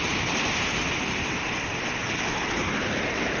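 Small waves breaking and washing up on the Lake Michigan shore: a steady rushing surf, a little louder in the first second.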